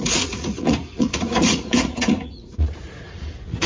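Hand screwdriver backing screws out of a wooden cleat, a series of short, irregular rasping creaks with a brief pause partway through.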